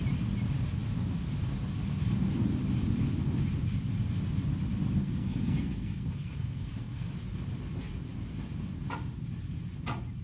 Fayette County, TX, USA - Dawn Ranch
Recorded with a pair of DPA4060s and a Marantz PMD661.